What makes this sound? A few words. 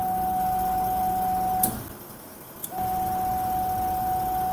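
printer motor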